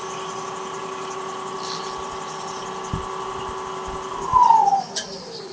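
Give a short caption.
Wood lathe running with a steady motor whine while wax is worked into the inside of the turning box.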